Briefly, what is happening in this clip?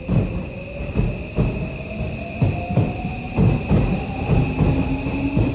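Odakyu 30000-series EXEα Romancecar electric train pulling out of the station.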